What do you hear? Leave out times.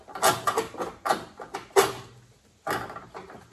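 Irregular clattering and scraping of taillight parts and wing nuts being handled against a Camaro's sheet-metal rear panel.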